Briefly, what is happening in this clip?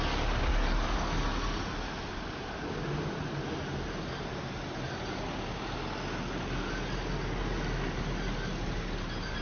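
Road traffic on a city street: vehicles running by.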